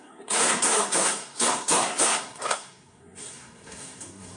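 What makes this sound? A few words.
impact wrench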